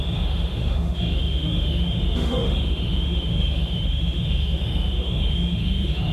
basel, dreispitz, shift festival, installation in zugwagon 01
soundmap international
social ambiences/ listen to the people - in & outdoor nearfield recordings